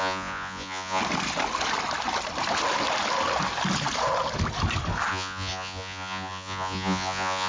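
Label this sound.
dog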